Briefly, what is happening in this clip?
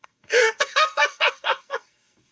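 A man laughing hard.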